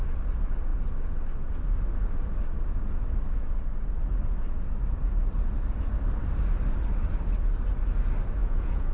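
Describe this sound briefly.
Steady wind and road noise inside a moving car with a window open: a heavy low rumble with wind buffeting, and a few faint clicks.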